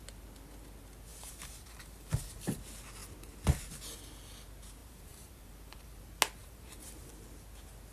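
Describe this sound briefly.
Hand stitching through paper with an embroidery needle: faint scattered clicks as the needle pokes through the paper and soft rustles as the thread is pulled and the paper handled.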